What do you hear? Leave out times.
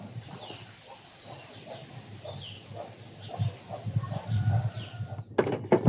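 Small birds chirping in short calls, some with falling notes, over low handling thuds.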